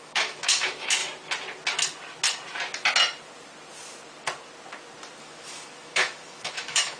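Sharp taps and knocks of a rolling pin and hands on a wooden countertop while a thin sheet of semolina dough is patted and peeled off it: a quick run of about ten taps over the first three seconds, then a few single knocks.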